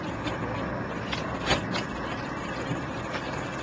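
Steady running noise of the Contender 27 Open's outboard engines at idle offshore, with a single sharp click about one and three-quarter seconds in.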